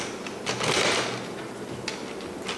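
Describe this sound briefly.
Plastic pens scraping and rattling against each other and a clear plastic canister as they are drawn out of it and slid back in, in several separate strokes.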